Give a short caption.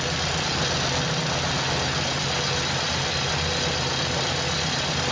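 Ford 800 tractor's four-cylinder engine idling steadily.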